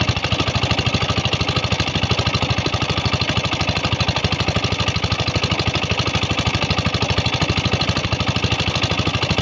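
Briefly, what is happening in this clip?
Engine-driven water pump running steadily at a constant speed, feeding the high-pressure water jets used to break up the tin-bearing sand.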